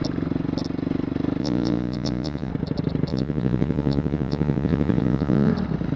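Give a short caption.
Off-road motorcycle engine running at low speed on a dirt track, its pitch wavering up and down with the throttle, with frequent small clicks and clatter from the rough, stony ground.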